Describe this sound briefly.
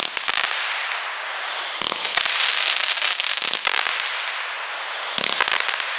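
A 96-shot angled repeater cake (Firework Fiesta) firing: a rapid string of sharp launch reports over a steady hiss of burning comets.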